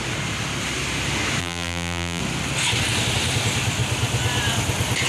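A motor vehicle engine running, its low rapid throb growing stronger about two and a half seconds in, over a steady hiss, with two short sharp noises about two and a half and five seconds in.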